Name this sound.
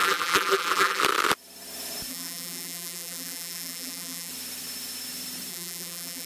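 aircraft engine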